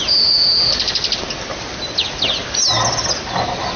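Small songbirds singing: quick high trills and runs of repeated notes, with one held high whistle in the first second. A short lower sound, such as a rustle or step, comes about three seconds in.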